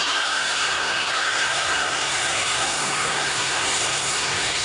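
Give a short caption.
Twin jet engines of an AirAsia Airbus A320-family airliner, loud, as it speeds along the runway past the listener.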